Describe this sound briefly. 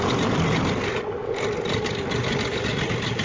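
Wood lathe spinning a rough, bark-covered log while a hand-held turning gouge cuts into it, roughing it down to a cylinder. A continuous scraping cut with many brief dips and returns.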